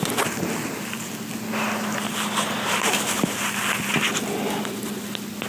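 Scattered light taps and rustles of a tabby cat moving about on carpet around a cloth toy, over a faint steady hum.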